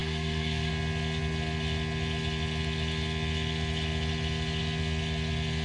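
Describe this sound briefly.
A steady hum of stable tones over an even whirring hiss, unchanged throughout.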